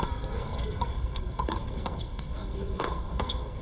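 Paddleball rally: solid paddles smacking the rubber ball and the ball striking the concrete wall, several sharp smacks with the loudest about three seconds in.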